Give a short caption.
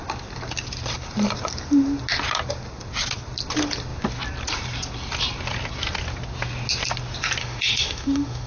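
Small objects being handled at a table: a scattered string of sharp clicks and taps with light crinkling, as paper and a small plastic bottle are fiddled with. A few short, low pitched sounds come between the clicks.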